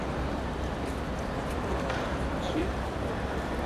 Barcelona, Avinguda del Portal de l´ Angel, vor dem El Corte Ingles mit der quietschenden Tür